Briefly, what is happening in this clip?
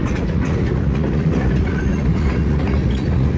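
A freight train's empty covered grain hopper cars rolling past close by: a steady rumble of steel wheels on rail, with frequent clicks and clacks from the wheels.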